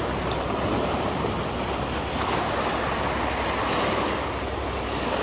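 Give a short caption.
Sea surf washing in over shoreline rocks, a steady rush that swells and eases with each wave, with wind buffeting the microphone.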